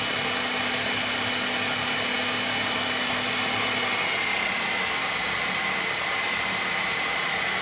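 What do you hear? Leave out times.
Einhell TC-BS 8038 800-watt belt sander running continuously while a 3 mm steel blank is held against the abrasive belt to grind an edge.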